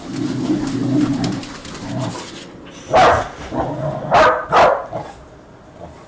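Shetland sheepdog vocalising: a low, drawn-out sound for about a second and a half, then three loud, sharp barks, the last two close together.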